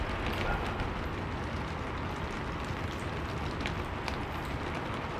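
Heavy rain falling steadily, an even hiss, with a few faint clicks of a ladle in the soup pan.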